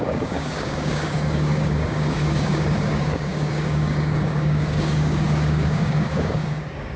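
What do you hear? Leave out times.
Fishing boat's engine running under way: a loud, steady low drone over rushing water and wind.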